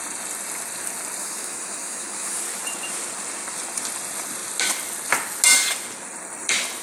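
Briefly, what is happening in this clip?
Sliced cabbage, carrot and green pepper sizzling steadily in a non-stick frying pan.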